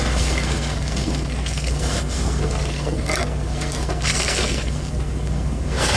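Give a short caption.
Water sloshing and splashing against a small boat's hull in short, irregular splashes, over a steady low hum.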